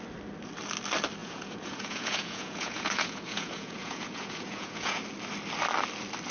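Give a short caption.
Plastic bubble wrap crinkling and rustling as it is handled and cut open with a hobby knife, with scattered sharp crackles.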